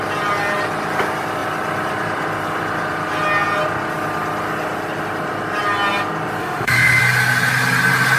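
Woodworking machinery running with a steady, tonal hum. About seven seconds in it changes abruptly to a louder sound with a higher whine.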